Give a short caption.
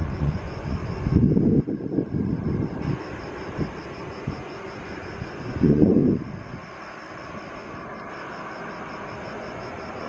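CFM56 jet engines of a Boeing 737-800 running at low power as it rolls along the runway after landing, a steady distant jet noise. Several brief low rumbles break through it.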